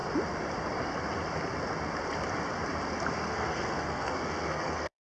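Shallow river water rushing and gurgling over stones close to the microphone, a steady wash. It cuts off abruptly about four and a half seconds in.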